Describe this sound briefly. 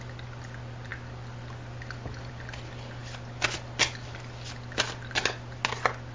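Tarot deck handled and shuffled by hand.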